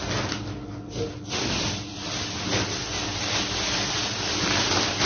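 A steady hiss that sets in about a second in.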